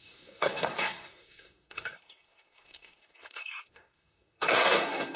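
Kitchen handling noise: a wooden rolling pin and a plastic cutting board knocking and clattering on a countertop. There are two louder clattering bursts, one about half a second in and one near the end, with a few light knocks between them.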